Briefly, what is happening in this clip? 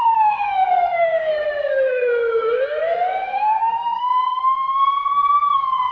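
Emergency vehicle siren in a slow wail: the pitch climbs in a curve.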